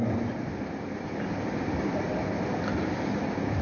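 Steady low background rumble with a faint hiss under a pause in speech, the end of a man's word trailing off at the very start.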